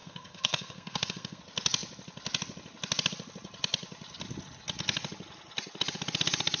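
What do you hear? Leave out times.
Single-cylinder Briggs & Stratton 8 HP flathead engine on a mini bike being ridden, its note rising and falling in loudness as the bike comes up the road.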